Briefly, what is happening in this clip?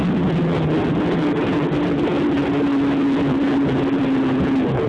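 Snowmobile engine running loud and steady under a rush of noise.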